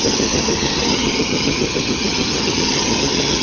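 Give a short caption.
Turbine helicopter with a two-blade main rotor running on the ground, rotor turning: steady loud engine noise with a high turbine whine and a rapid rotor beat.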